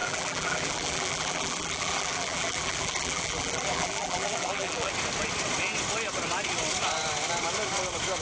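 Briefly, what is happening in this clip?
Steady engine running and wind rush from a vehicle keeping pace with a racing bullock cart.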